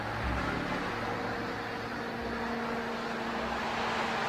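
Steady rushing roar of a mass snow goose takeoff (a grind), thousands of wings beating at once, with a faint steady low tone joining about two seconds in.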